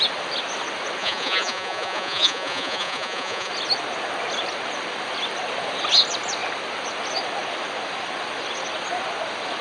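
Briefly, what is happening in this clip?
Many short bird chirps and calls, scattered irregularly, over a steady background hiss.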